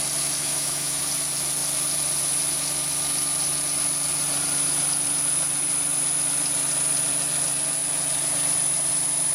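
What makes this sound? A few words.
lathe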